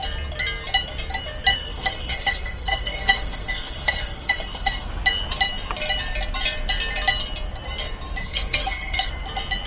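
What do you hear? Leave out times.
Cowbells on grazing cows ringing and clanking continuously, many bells at once, with sharper clanks now and then over a steady low rumble.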